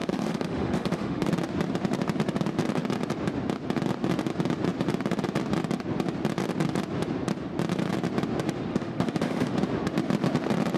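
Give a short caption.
Daytime fireworks display: a dense, unbroken barrage of bangs and crackling that keeps up without a pause.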